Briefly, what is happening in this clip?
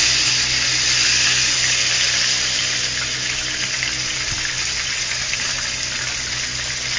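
Flour-coated round scad (galunggong) frying in shallow oil in a pan.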